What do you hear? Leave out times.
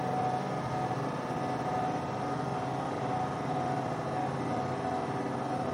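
Steady city background noise of distant road traffic with a constant hum, unchanging throughout.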